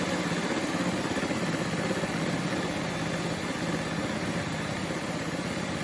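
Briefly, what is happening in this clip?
Electric hand mixer running steadily, its wire beaters whisking a foamy egg mixture in a plastic bowl.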